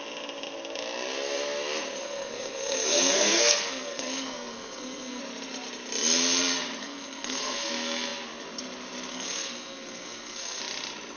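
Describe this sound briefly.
Small two-stroke kids' dirt bike engine revving up and down over and over as it is ridden around.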